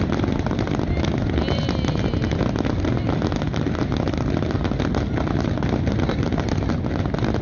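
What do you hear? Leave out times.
Aerial fireworks display: a rapid, continuous barrage of shell bursts and crackling bangs overlapping one another.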